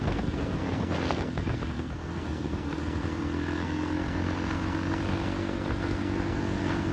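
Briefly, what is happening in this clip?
Motorcycle engines running on a street ride, the nearest one loud. Its revs climb in long swells and fall back several times, with sharp drops as the throttle comes off.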